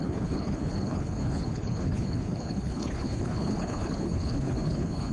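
Boeing 787 Dreamliner taxiing at a distance: a steady low jet rumble with a faint high warbling tone above it.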